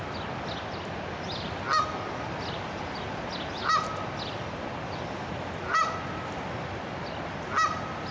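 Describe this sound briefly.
A goose honking.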